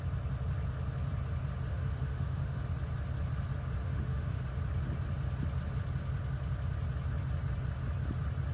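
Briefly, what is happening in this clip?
Duramax diesel pickup engine idling steadily with a low rumble.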